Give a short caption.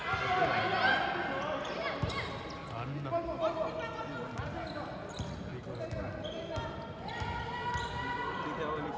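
Basketball game in an echoing indoor gym: a ball dribbled on the hardwood court among players' and spectators' voices.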